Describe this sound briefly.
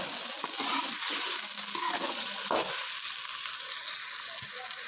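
Chopped onions sizzling in hot oil in a metal pan while being fried to golden brown.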